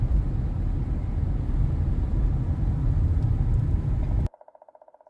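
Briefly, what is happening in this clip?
A car driving on a snow-covered road, heard from inside.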